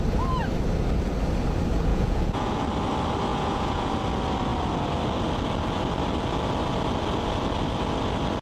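The Bugatti 100P replica's engines and propeller running while the aircraft rolls along the runway, heard from a camera on the wing with heavy wind rush on the microphone. The sound grows fuller about two and a half seconds in and drops out for a moment near the end.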